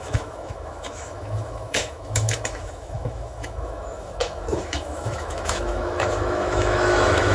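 Scattered clicks and knocks of a Keyang DDH-1801L cordless hammer drill's parts being handled: its gearbox and motor assembly set into a red plastic housing half and the halves fitted together. The sharpest knock comes about one and a half seconds in.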